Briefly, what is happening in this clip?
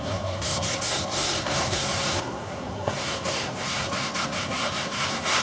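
Hand sanding of a pine board with a black sanding pad: quick back-and-forth rasping strokes over the wood, with two short breaks.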